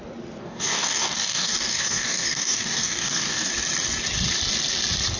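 Toy stand mixer's small battery-powered motor and plastic gears running steadily. A click comes just before it, and it starts about half a second in and drops away near the end.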